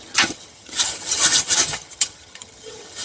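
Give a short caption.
Brush bristles scrubbing dust off an LCD monitor's power supply board.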